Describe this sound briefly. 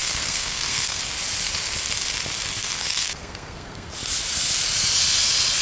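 Onion and bell pepper pieces sizzling on a hot flat stone over a campfire, with a few crackles early on from the fire.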